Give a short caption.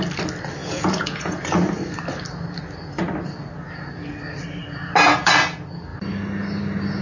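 A metal spoon stirring and scraping thick gravy in a clay pot, with light knocks against the pot.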